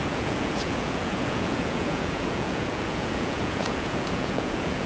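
Steady rushing of river water over falls below a footbridge, an even wash of noise that does not let up, with a few faint short high chirps.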